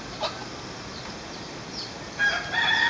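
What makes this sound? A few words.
rooster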